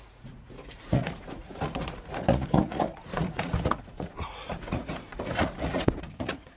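Irregular knocks, clicks and clunks of parts being handled as the fuel tank of a Honda XL Varadero 125 motorcycle is worked back into place, with the densest run of knocks from about half a second in.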